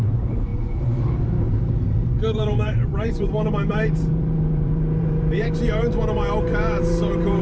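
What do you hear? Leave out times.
Car engine heard from inside the cabin while lapping a circuit.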